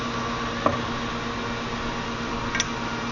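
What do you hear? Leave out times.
Steady mechanical hum of a fan or air-conditioning unit, with a handful of short, light metallic clicks and taps scattered through it as a wrench and the steel neck stem and triple tree are handled on the bench.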